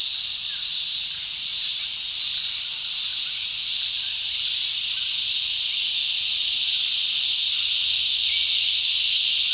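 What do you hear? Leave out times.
Insects buzzing in a high, steady chorus.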